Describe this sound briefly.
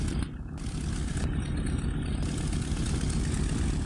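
Piston engines of a World War II twin-engine bomber running steadily at low power on the ground: a loud, even, low propeller drone.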